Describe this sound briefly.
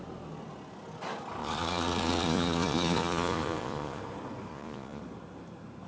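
A motor vehicle's engine passing by.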